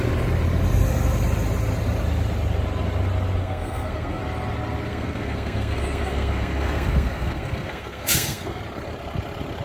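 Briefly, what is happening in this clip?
Fire engine siren winding down.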